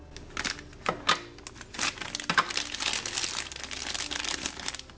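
Clear plastic packaging bag crinkling and rustling as it is handled, with irregular crackles and a few sharp clicks.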